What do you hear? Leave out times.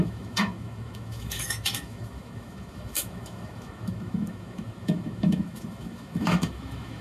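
Hard plastic grid mounting board clicking and knocking as gloved hands shift it over the moss ball.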